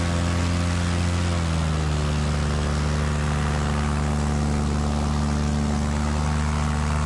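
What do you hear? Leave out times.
Airboat's 30 hp Loncin engine driving its air propeller under way.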